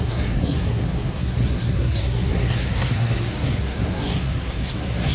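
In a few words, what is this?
bird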